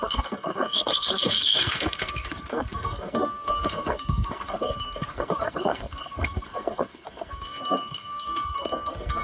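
A herd of goats on the move along a dirt track, with irregular scuffing steps on the dirt. A thin steady high tone runs underneath, and a short hiss comes about a second in.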